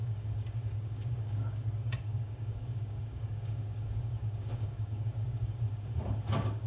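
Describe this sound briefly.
Scattered clinks, taps and knocks of a spoon, glass bowl and other kitchen items being handled, over a steady low hum.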